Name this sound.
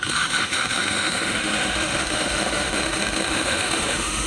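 cordless drill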